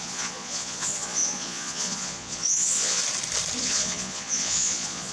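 A few short, high-pitched chirps a second or so apart, the loudest about two and a half seconds in, over faint rustling in dry leaf litter.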